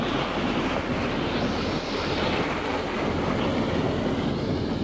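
Passenger ferry under way: its engine drones steadily, mixed with wind on the microphone and the rush of water.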